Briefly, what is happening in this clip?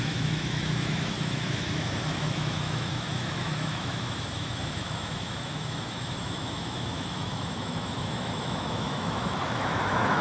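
Motor vehicles passing.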